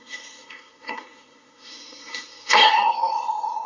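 Metal tools and parts being handled: a few faint clicks, then, near the end, a sharp metallic clank that rings on with one clear tone, fading over about a second.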